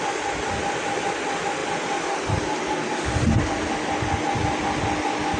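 Steady mechanical whir of a running appliance with a faint hum, and a soft low thump about three seconds in.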